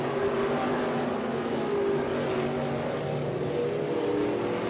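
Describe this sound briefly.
Several USRA Limited modified race cars' V8 engines running hard around a dirt oval, their engine notes overlapping in a steady, loud drone.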